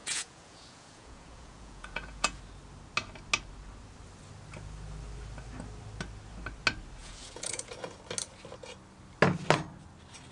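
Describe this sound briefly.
A wrench and metal parts handled on a cast-iron forge blower housing: scattered metal clinks, ticks and scrapes as bolts are worked.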